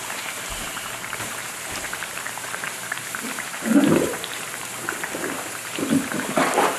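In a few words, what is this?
deep frying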